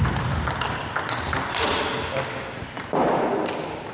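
Table tennis ball clicking in quick succession off rackets and the table during a rally, with a louder knock about three seconds in as the point ends.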